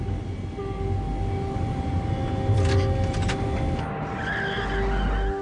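Dramatized vehicle noise on an airport runway: engine rumble with a tire screech near the end, over a steady sustained tone.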